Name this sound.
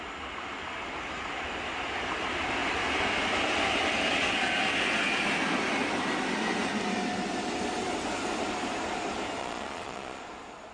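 locomotive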